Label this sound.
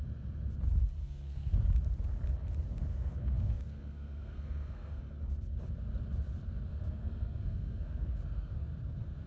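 aerosled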